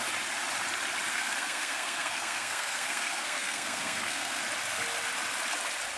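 Mountain creek running: a steady rush of flowing water.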